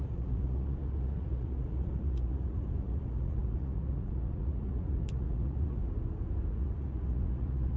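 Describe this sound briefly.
Steady low rumble of a moving car heard from inside the cabin: tyre and engine noise while driving, with a few faint ticks.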